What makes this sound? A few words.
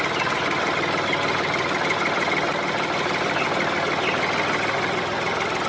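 tractor engine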